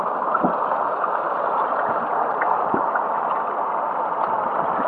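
Harbour water gurgling and lapping against a small boat's hull, a steady wash with a couple of faint knocks about a second and two and a half seconds in.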